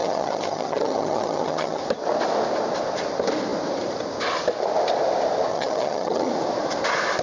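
Soft tennis rally: the soft rubber ball struck back and forth by rackets, sharp pops a little over a second apart, about six of them, over a steady background din.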